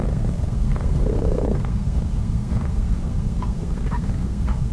Malton, UK - frogs and toads ...
common frogs and common toads in a garden pond ... xlr sass to zoom h5 ... time edited unattended extended recording ...